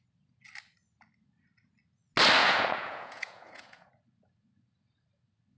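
A single rifle shot: one sharp crack about two seconds in, trailing off in an echo over about a second and a half.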